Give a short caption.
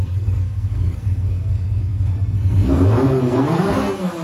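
Fiat Uno 1.6R's naturally aspirated four-cylinder, fitted with a 288 Bravo camshaft and FuelTech FT300 injection, running and being blipped.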